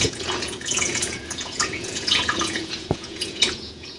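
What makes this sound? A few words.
pouring liquid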